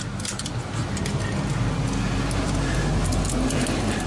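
Scattered sharp clicks and crackles of hands working at a car engine's wiring harness, cutting back and pulling apart the wire loom tape around the wires. The clicks come in two clusters, one just after the start and one about three-quarters through.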